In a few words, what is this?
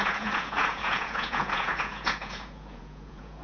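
applause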